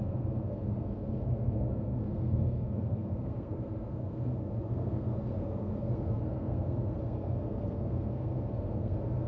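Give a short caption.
Steady drone of a car cruising at highway speed, tyre and road noise over the engine, with no change in speed.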